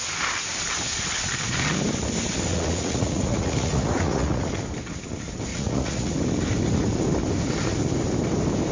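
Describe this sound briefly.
Wind rushing over the camera microphone, with the steady hiss and scrape of skis sliding on packed snow as the filming skier glides downhill.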